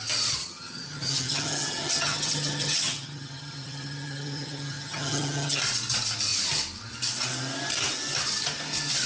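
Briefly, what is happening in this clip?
Stainless-steel centrifugal juicer running as spinach and other produce are pushed down its feed chute. The motor whine sinks and recovers again and again as each load is pressed through, over a steady hum, with clatters and knocks from the produce and pusher.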